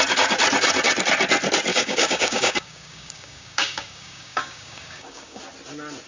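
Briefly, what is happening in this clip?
Vegetables shredded on a flat metal hand grater.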